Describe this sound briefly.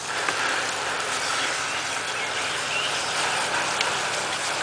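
Garden-hose spray nozzle running, water spraying onto the floor of a plastic kiddie pool in a steady hiss. Scattered clicks and splashes come from raccoons pawing at the nozzle and the water.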